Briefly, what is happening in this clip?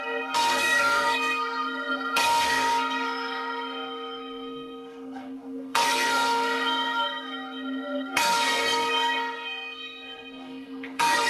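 Church bell rung full circle on its wheel, heard close up in the bell chamber.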